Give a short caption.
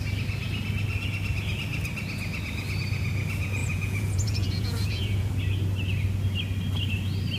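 Birds chirping and singing over a steady low hum.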